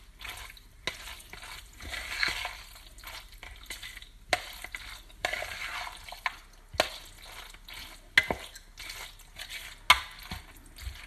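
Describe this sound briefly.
A metal fork stirring mayonnaise-dressed chicken macaroni salad in a plastic bowl: wet squelching and scraping, with sharp clicks now and then as the fork knocks the bowl.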